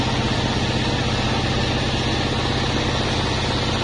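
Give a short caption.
Large 36-inch sawmill band saw running steadily, its motor and blade making an even drone.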